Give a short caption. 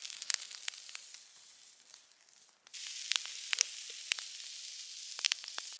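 Pork skewers sizzling on a steel mesh grill grate over a wood fire, with sharp pops and crackles.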